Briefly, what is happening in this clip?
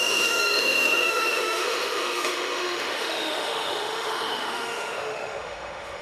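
Evolution S355MCS 14-inch dry-cut metal chop saw running with a steady high whine while its blade cuts slowly through metal pipe at a 15-degree miter.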